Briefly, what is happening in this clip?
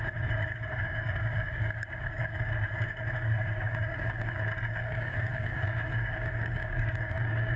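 Off-road buggy engine running at a steady pitch while the buggy drives fast along a dirt road, over rough road and wind noise.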